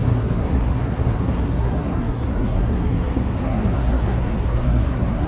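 Steady outdoor ambience: a low rumble like distant road traffic, with a faint, high insect-like whine running over it.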